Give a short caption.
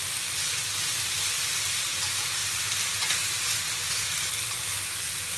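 Shredded potatoes stir-frying in a hot, oiled wok: a steady sizzle, with occasional scrapes and clicks of a metal spatula against the wok as they are tossed.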